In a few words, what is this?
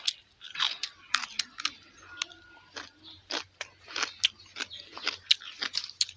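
footsteps on leaves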